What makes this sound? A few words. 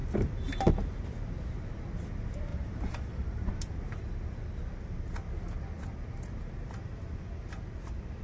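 oil filter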